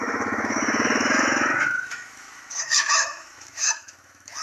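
A motorcycle engine running close by, with a fast, even pulse. It grows louder over the first second and a half, then cuts away sharply about two seconds in, and a few light clicks and taps follow.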